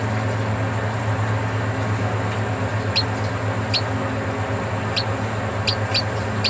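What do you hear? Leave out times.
Newly hatched chicken chicks peeping with short, falling chirps.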